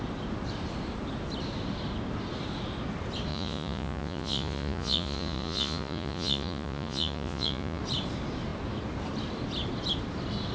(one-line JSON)
{"title": "Unnamed Road, New York, NY, USA - Saturday afternoon at Central Park", "date": "2019-07-06 15:30:00", "description": "Central Park, bird sounds and traffic.", "latitude": "40.78", "longitude": "-73.97", "altitude": "34", "timezone": "America/New_York"}